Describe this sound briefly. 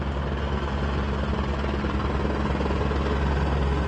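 Helicopter flying in with a load slung beneath it on a long line, its steady rotor and engine sound growing gradually louder as it comes overhead.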